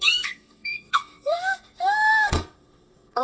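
A string of short, high-pitched voice-like cries, each rising and falling in pitch, with a sharp click about three-quarters of the way through; the sound cuts off suddenly just before the end.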